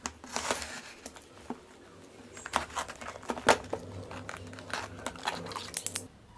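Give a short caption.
Box cutter slitting the packing tape on a cardboard parcel: a run of scratchy cutting strokes and sharp clicks against the cardboard, with a low steady hum underneath.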